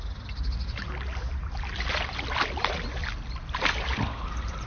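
Water splashing and sloshing in short, irregular bursts over a steady low rumble.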